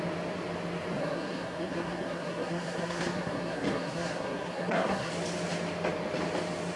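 Apartment front door being opened: a sharp click about three and a half seconds in and a louder knock a second later, with light rustling and steps as someone comes in. A steady hum runs underneath.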